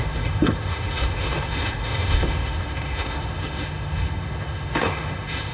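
Wind buffeting the microphone with a low rumble, and a few light clicks, the sharpest about four and a half seconds in, from metal tongs working at a charcoal kettle grill.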